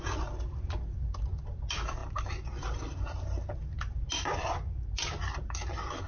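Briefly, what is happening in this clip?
Steel spoon scraping and clinking against the sides and bottom of a metal pressure cooker as thick masala paste is mixed into mutton pieces. The strokes come at irregular intervals and are faint.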